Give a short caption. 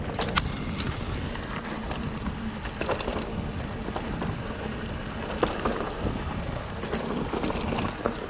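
Ibis Ripmo AF mountain bike riding along a dirt singletrack: steady tyre and wind noise on the microphone, with frequent sharp knocks and rattles from the bike over bumps.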